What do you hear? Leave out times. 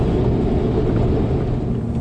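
JR Kyushu 787-series electric train running at speed, heard from inside the passenger car: a steady rumble with a low hum, broken by a few sharp clicks.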